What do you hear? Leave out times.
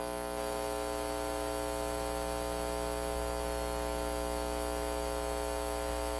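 Steady electrical mains hum with a buzzy stack of overtones.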